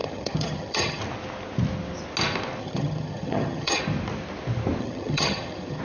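Slow, evenly spaced ticking: single sharp ticks about every one and a half seconds, like a slow clock marking time, with softer low thuds between them.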